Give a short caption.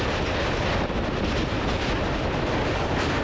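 Steady, loud wind rushing over the microphone, mixed with the running noise of an LHB passenger train moving at speed across a steel truss bridge.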